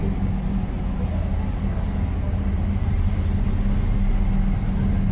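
A steady low rumble with a hum, a constant background noise with no taps or other events standing out.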